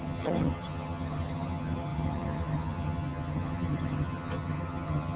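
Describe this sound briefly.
Steady low rumble of road traffic.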